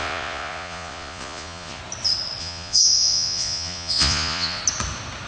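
A basketball bouncing on a hardwood gym floor as a player dribbles, with the loudest bounce about three seconds in. Short high sneaker squeaks on the floor come in between the bounces, and the sound echoes around the large gym.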